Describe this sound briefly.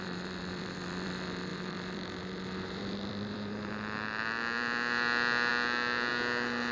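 Electric motor and propeller of a Flite Test Nutball foam RC plane in flight, heard from on board: a steady propeller whine with wind rush.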